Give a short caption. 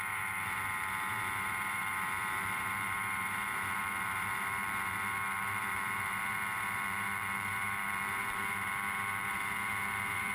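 Sport motorcycle engine under full-throttle acceleration.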